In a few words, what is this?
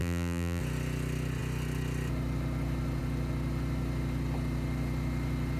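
generator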